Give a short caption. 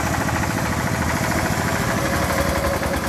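The drive engine of a swinging boat fairground ride running steadily. It turns a wheel pressed against the underside of the boat's hull.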